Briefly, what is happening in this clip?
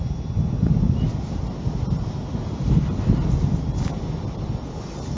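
Wind buffeting the camera microphone as a paraglider pilot runs down a snow slope to launch, with running footsteps in the snow.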